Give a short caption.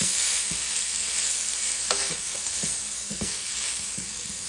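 Broccoli and bell pepper strips sizzling in butter in a hot wok while a slotted spatula stirs them, with irregular knocks and scrapes of the spatula against the pan over a steady sizzle.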